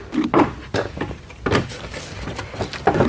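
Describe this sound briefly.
Rocker switch panel being pushed and snapped into the cut-out of a plastic centre console trim panel.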